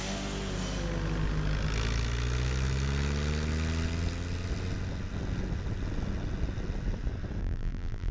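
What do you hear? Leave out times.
Tractor engine running as the tractor drives along.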